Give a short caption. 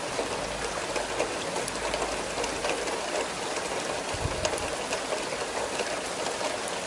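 Steady rain falling: an even hiss of rain with many small drops pattering.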